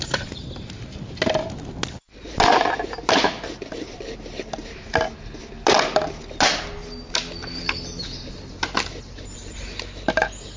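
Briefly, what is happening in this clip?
A small hatchet chopping wood: sharp, irregular strikes, some in quick pairs, over a faint steady background.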